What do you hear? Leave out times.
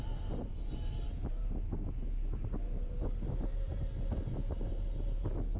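Nissan 300ZX driving: steady engine and road rumble with irregular bumps, and wind buffeting the microphone.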